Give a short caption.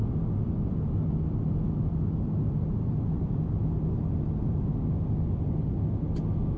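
Airliner cabin noise in flight: a steady low rumble of engines and airflow.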